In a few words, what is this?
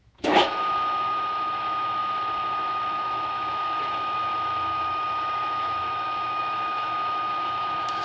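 log splitter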